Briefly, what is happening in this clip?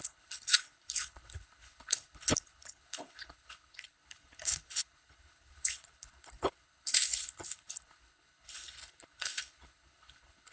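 Close-up mouth sounds of someone biting and chewing chicken flautas topped with shredded lettuce and cheese: irregular short crackles and wet clicks, a few louder bites standing out.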